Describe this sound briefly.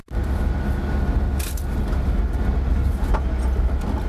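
Four-wheel-drive vehicle driving along a sandy desert track: a steady engine and road rumble with a few light knocks and rattles.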